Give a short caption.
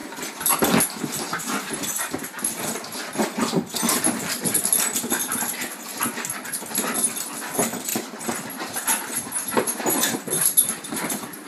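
Two dogs, one a beagle, play-wrestling on upholstered furniture: irregular scuffling, knocks and dog play noises.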